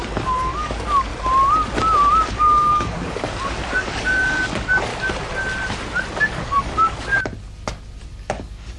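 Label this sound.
whistling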